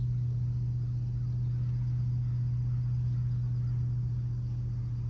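Steady low hum of a running electric motor, one strong deep tone with fainter higher tones over it, unchanging throughout.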